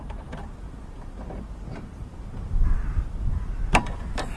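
A spanner clicking and tapping on the small bolts of a two-stroke Flymo mower's carburettor as it is fitted onto them, with one sharp metallic click about four seconds in. A low rumble sits under it.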